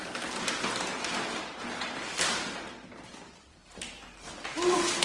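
Brown kraft paper rustling and crinkling as it is unwrapped and pulled off a new pane of window glass, easing off for a moment before more crumpling and a short squeak near the end.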